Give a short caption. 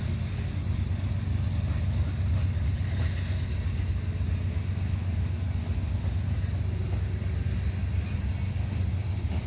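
A steady low engine rumble with no breaks and little change.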